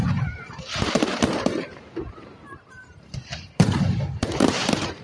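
Aerial firework shells bursting, with several sharp bangs, each followed by a crackle: one near the start, one about half a second in, and a quick cluster near the end.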